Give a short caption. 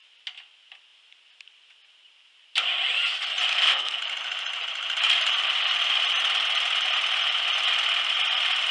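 Small gas engine on a homemade bandsaw sawmill being pull-started: a few short clicks.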